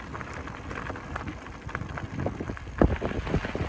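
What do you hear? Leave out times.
Bicycle riding over rough, gravelly ground: an irregular crackle of tyre and rattle noise.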